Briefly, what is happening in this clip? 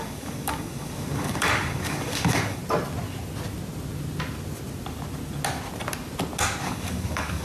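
Hands plugging cables and connectors back into a Jetson Nano developer board on a wooden table: faint, irregular clicks and small knocks, with brief light rustling between them.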